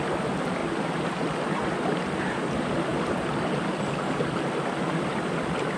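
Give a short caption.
Shallow rocky stream running steadily over and between boulders: an even, unbroken wash of flowing water.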